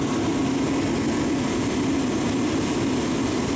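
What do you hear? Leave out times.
Salamander forced-air heater running steadily, its fan and burner making a loud, even rush of noise as it blows heat onto a frozen hot water pipe to thaw it.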